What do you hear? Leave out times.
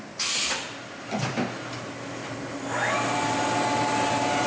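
Matsuura MC-760VX CNC vertical machining center under power: two short hissing bursts.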